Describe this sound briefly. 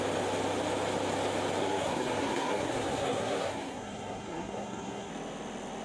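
A portable band sawmill running: its engine hums steadily while the band blade cuts along a log.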